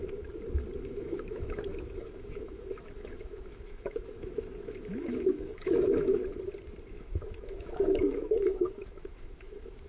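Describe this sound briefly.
Muffled underwater sound picked up by a camera held below the surface while snorkelling: a steady low rumble of moving water.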